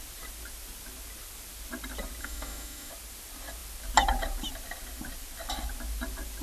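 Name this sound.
feeding birds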